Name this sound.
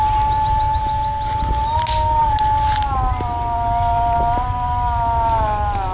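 call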